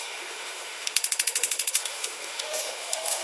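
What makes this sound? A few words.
knocking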